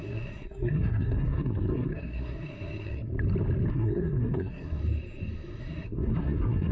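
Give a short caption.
Scuba diver breathing through a regulator underwater.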